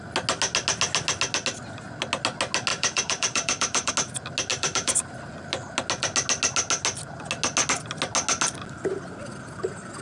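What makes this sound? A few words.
chisel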